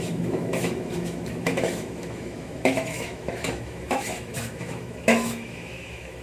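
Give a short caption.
Metal plate and spatula clinking, knocking and scraping against a metal cooking pot as raw chicken pieces are tipped into the masala and stirred in. The sharp clinks come irregularly throughout.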